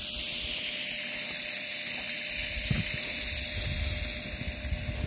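Pumped water jetting from the end of a 1-inch discharge hose and splashing onto pavement, a steady hiss that eases off near the end. From about halfway in, wind rumbles on the microphone.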